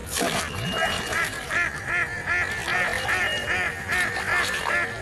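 Waterfowl calling in a quick run of honks, about two or three a second. A brief falling swish comes in the first second.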